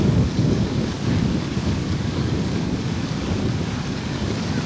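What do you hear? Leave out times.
Wind buffeting the camcorder microphone: a steady, low rumbling noise.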